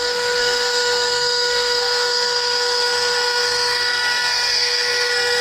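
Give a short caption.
CNC router spindle milling 5 mm aluminium sheet: a steady high whine made of several even tones, over the hiss of the cutter chipping the metal.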